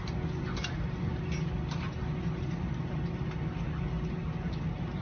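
Steady low cabin rumble of a jet airliner taxiing, with its engines at low power and a constant hum, and a few faint clicks in the first two seconds.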